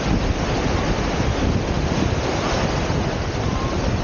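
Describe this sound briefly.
Surf washing up the shore in low breaking waves, a steady rush of water, with wind buffeting the microphone.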